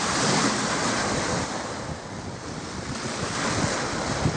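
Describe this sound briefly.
Strong wind buffeting the camcorder microphone in gusts, over choppy water washing below.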